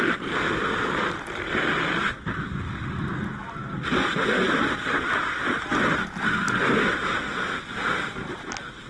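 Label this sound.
siren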